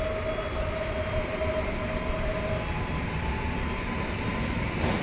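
A train running on the line: a steady rumble, with a faint steady tone over it that stops about halfway through.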